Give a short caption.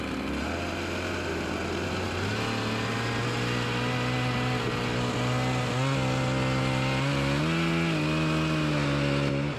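Gasoline chainsaw running and cutting wood, trimming board ends along the edge of a roof.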